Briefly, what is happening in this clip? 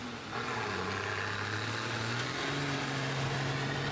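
Off-road 4x4's engine revving hard while its wheels spin in thick, gripless clay.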